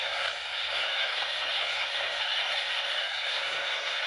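Steady hiss of radio static.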